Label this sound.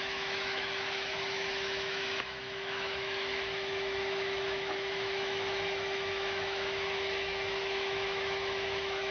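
vacuum cleaner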